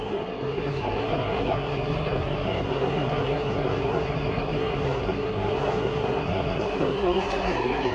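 Gillig Low Floor transit bus with a Cummins L9 diesel engine and Voith transmission running under way, heard from inside the cabin. A steady whine over engine and road noise dips and rises near the end, and a low hum joins about two seconds in.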